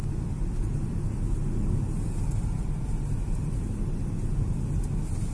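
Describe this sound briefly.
Steady low rumble of road and engine noise heard inside a moving car's cabin.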